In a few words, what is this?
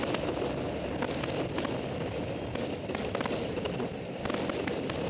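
fireworks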